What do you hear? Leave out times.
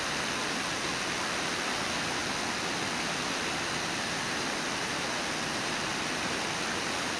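Steady rush of water from Brooks Falls and the river below it, an even unbroken sound with no rhythm.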